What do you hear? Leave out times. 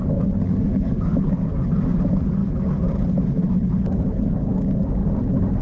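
Steady low rumble of a cyclocross bike ridden fast over grass, picked up by the onboard camera: tyre and riding noise mixed with wind on the microphone.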